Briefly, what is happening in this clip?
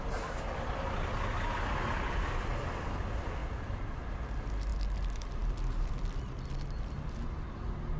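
Street traffic noise.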